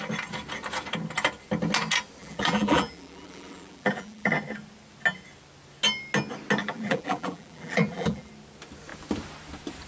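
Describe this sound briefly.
Irregular metallic clinks, taps and knocks as a burner element on a Suburban RV cooktop is unfastened and swapped, with a wrench and the burner's gas fittings knocking against the stainless-steel stove pan.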